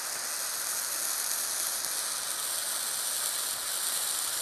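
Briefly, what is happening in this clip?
Small handheld blowtorch flame hissing steadily against a wedge of blue cheese, with the cheese sizzling as it melts at the base.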